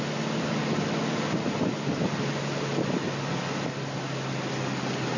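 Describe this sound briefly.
Bus engine running as the bus drives, its note shifting up and down in steps, with wind rushing in through the open door and window.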